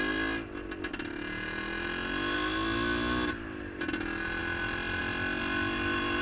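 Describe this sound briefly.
1978 Yamaha DT400E's single-cylinder two-stroke engine running while the bike is ridden.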